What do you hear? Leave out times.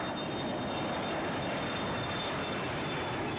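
Twin-engine business jet at takeoff thrust.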